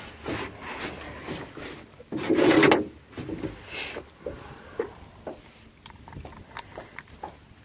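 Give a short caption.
Handling noise from unhooking a pike in a landing net with pliers in an aluminium boat: rubbing and scraping of net mesh and tools, with scattered light knocks.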